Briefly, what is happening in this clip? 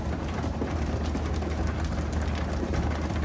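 Fishing boat's engine running steadily as a constant low hum under a broad rushing noise, with a few small knocks.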